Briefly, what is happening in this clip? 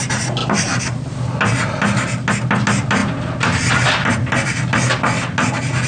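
Writing on a lecture-room board.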